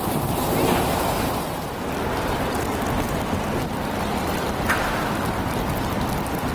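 Steady rushing of water sheeting over the stepped edges of a shallow fountain pool, with wind rumbling on the microphone.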